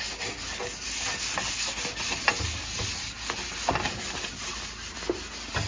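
Cloth with polishing compound rubbing along the metal resonator of an old organ tuba reed pipe, clearing away old surface dirt. Faint, steady rubbing strokes with a few light knocks.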